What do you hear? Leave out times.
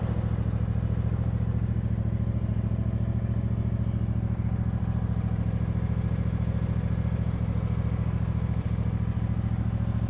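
Husqvarna MZ52 zero-turn mower's engine running steadily as the mower drives along, a constant low drone.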